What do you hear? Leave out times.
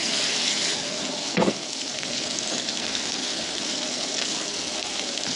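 Sausage patties sizzling steadily on a flat griddle over a propane camp stove, with bread toasting beside them. A few sharp metal clicks from the spatula and tongs on the griddle stand out.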